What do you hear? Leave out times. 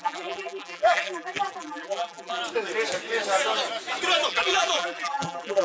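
Many voices of football players and sideline spectators shouting and calling over one another during an amateur match.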